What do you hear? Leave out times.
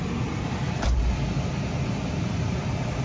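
Steady low rumble inside a car cabin.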